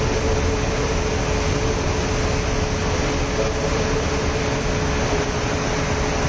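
Steady loud background rumble and hiss with a constant hum, unchanged throughout.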